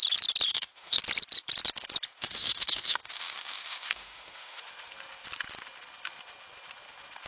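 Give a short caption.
Art tools stroking across sketchbook paper.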